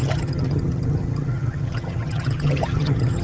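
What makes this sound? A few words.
wind noise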